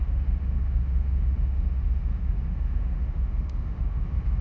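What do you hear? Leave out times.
Steady low rumble.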